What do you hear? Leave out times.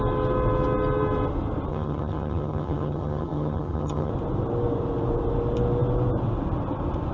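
Steady road and engine noise inside a car at highway speed.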